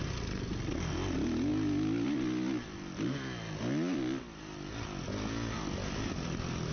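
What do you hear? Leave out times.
Motocross dirt bike engine revving hard under load, its pitch rising and falling again and again as the throttle is opened and rolled off around the track.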